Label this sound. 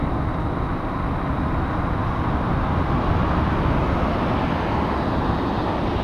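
highway traffic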